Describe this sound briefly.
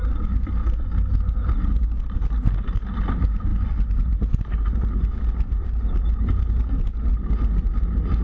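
Mountain bike riding over a dirt singletrack trail: a steady rumble of wind and road noise on the handlebar-mounted microphone, with scattered knocks and rattles from the bike going over bumps.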